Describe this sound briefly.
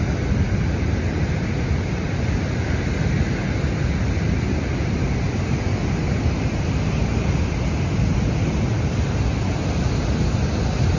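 Waves washing onto a sandy beach, with wind rumbling on the microphone under the steady hiss of the surf.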